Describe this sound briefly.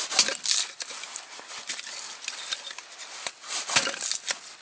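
Hatchet blade shaving and splitting kindling off a wooden board: repeated scraping, tearing and cracking of wood with sharp snaps.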